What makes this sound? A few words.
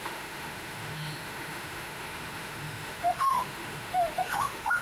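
butcherbird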